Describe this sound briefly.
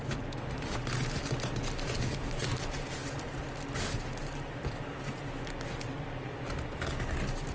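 Packing tape and cardboard of a large shipping box being cut and pulled apart.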